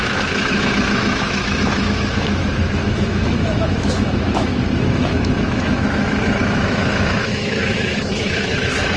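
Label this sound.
truck engine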